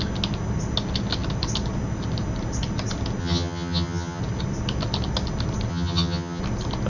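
Computer keyboard being typed on: quick, irregularly spaced keystroke clicks over a steady low background hum.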